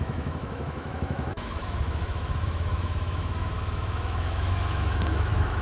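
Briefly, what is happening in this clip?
Claas Crop Tiger 40 combine harvester's diesel engine running as the machine drives along a road.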